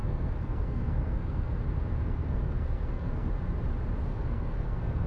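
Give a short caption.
Steady in-cabin road and engine noise of a BMW 535i (F10) cruising on a motorway: a low, even rumble of tyres and wind with a faint steady hum from its turbocharged inline-six, no revving or gear changes.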